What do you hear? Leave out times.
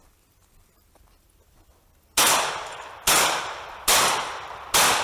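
Thirteen gunshots from one shooter's gun, in uneven groups.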